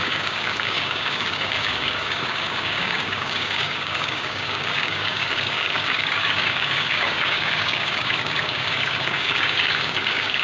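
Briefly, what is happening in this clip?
Flour-coated chicken pieces deep-frying in hot oil in a wok on high heat.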